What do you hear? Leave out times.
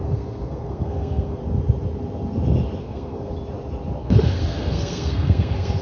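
Steady low rumble of a large vehicle running, with a faint steady hum and irregular low thumps.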